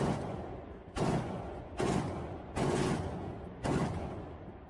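Gunfire: five single shots roughly a second apart, each trailing off in a long echo, growing quieter toward the end.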